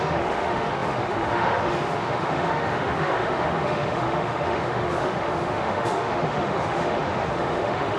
Ленинский пр-т., Москва, Россия - Leninsky Prospekt metro station
At the exit (inside) of the lobby of the Leninsky Prospekt metro station. You can hear the esclator working, the turnstiles opening, the train coming, people talking to each other, the loudspeaker asks everyone to be careful.